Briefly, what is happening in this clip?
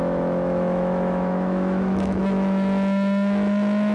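Škoda Felicia 1.3 MPI inline-four engine heard from inside the car, running hard on track.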